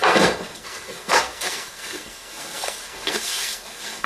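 Paper towel being pulled and torn off a roll in an under-cabinet holder: two short ripping rustles in the first second and a half, then a fainter rustle of the paper.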